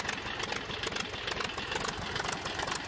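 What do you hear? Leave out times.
Polikarpov Po-2 biplane's Shvetsov M-11 five-cylinder radial engine idling on the ground with its propeller turning: a steady run of rapid, even firing pulses.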